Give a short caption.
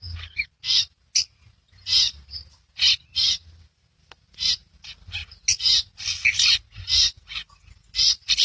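Long-tailed shrike singing: a long run of short, rapid chattering notes in quick clusters with brief pauses, over a low rumble.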